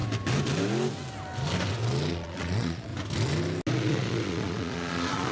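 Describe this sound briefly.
Street-class mud racing trucks' engines at wide-open throttle, the revs rising and falling over and over as they race.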